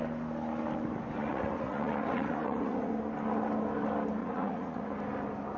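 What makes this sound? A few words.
engine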